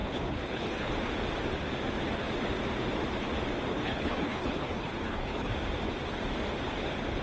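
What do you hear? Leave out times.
Water pouring over a curved weir and churning in the stone channel below, a steady loud rush.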